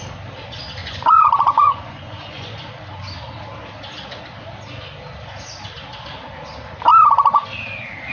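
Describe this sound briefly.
Zebra dove (perkutut) cooing.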